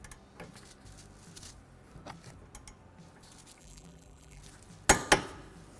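Ratchet and socket snugging the rear brake caliper bracket mounting bolt: scattered light ratchet ticks and metal clicks, then two sharp metallic clanks about a quarter second apart a little after five seconds in.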